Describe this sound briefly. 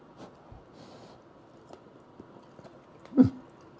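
A person eating a hot piece of roasted sweet potato: faint chewing and small mouth clicks.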